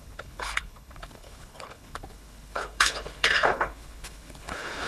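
Screwdriver working out the screws that hold the power connector to a metal computer chassis: a few sharp metallic clinks and scrapes, the loudest about three seconds in, then a soft scuffing noise near the end.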